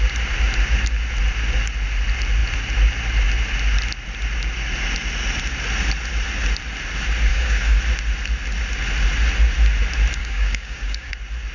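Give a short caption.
Wind buffeting hard on the camera microphone of a moving motorcycle.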